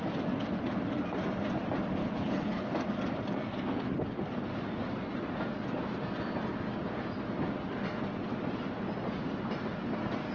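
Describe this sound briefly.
Pakistan Railways express passenger train rolling through the station: a steady rumble with the wheels clicking over the rail joints.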